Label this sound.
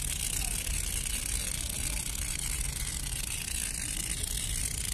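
aerosol can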